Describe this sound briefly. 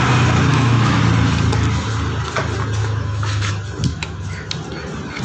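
An engine running steadily with a low hum whose pitch drifts a little, and a few sharp metallic clicks from a pump oil can being worked on the scooter's stand and brake linkage.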